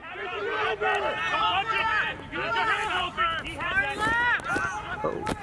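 Several voices shouting and calling at once across a rugby field, overlapping one another, with one sharp click near the end.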